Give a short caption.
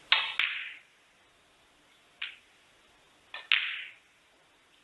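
Snooker balls clicking as a shot is played: the cue tip striking the cue ball and balls striking each other. Each is a sharp clack with a short ring.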